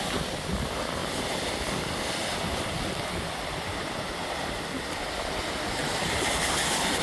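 Sea surf breaking and washing up on the shore in a steady rush, with wind buffeting the microphone; a bigger wave breaks and swells louder near the end.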